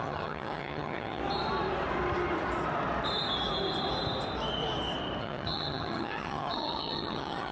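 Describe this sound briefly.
Wrestling-tournament crowd in a large echoing arena: a steady din of many voices, with spectators and coaches shouting.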